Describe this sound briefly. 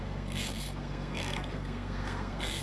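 Small boat's outboard motor running steadily under way, with irregular splashes and slaps of water against the hull.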